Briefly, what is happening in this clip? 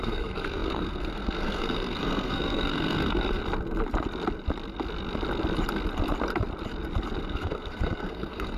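Orbea Oiz M50 mountain bike riding over a rocky dirt trail, heard from a camera mounted on the bike: a steady rumble of tyres on stones and wind on the microphone, with frequent clicks and rattles as the bike jolts over rocks.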